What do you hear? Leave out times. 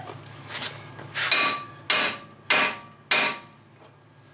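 Hammer blows on a 2005 Chevy Aveo's rusted front brake rotor to break it free of the hub: sharp ringing metal strikes in four runs of several blows each, with short pauses between.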